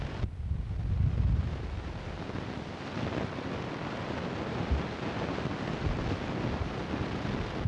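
Wind blowing across a camcorder microphone on an exposed mountaintop: a steady rushing hiss with low rumbling buffets. The rush swells about half a second in and eases near the end.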